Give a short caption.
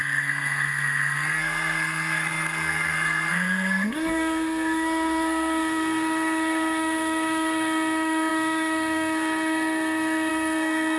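Hawk Sky RC plane's brushless electric motor and propeller whining, picked up by a camera on the plane.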